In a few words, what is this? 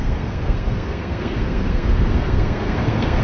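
aircraft engine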